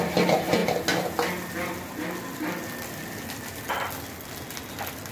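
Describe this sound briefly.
Chicken and rice frying in a wok over a high gas flame, sizzling steadily while a metal ladle stirs and scrapes it, with repeated clanks of ladle on wok.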